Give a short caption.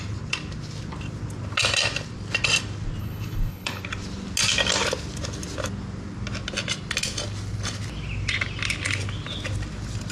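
Irregular metallic clinks and knocks of hand tools and bolts being handled while a motorcycle clutch cover is refitted. The clinks come singly and in short clusters.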